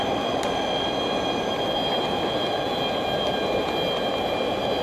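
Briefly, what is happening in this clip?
Shallow stream running fast over stones: a steady rushing of water. A faint steady high tone runs underneath.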